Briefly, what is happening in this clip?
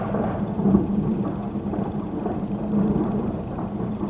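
Distant New Year's Eve fireworks: a continuous rumble of many overlapping bangs and crackles, over a steady low hum.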